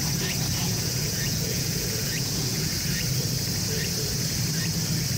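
Steady high-pitched insect chorus, like crickets, with faint short chirps now and then.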